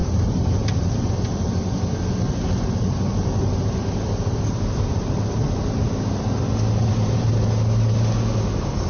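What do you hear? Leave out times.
Car driving along a paved road, heard from inside the cabin: a steady low rumble of engine and tyres.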